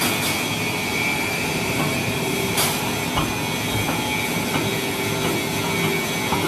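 Hydraulic plate-flattening press running with a steady mechanical hum and a steady high whine as its ram pushes down on a thick chromium carbide overlay plate. A few light clicks, the sharpest about two and a half seconds in.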